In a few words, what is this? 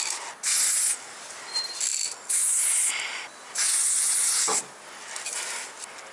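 spray can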